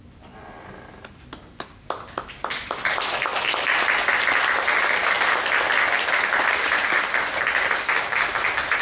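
Audience applauding the end of a piano performance: a few scattered claps about two seconds in quickly build into steady, full applause, which tails off at the very end.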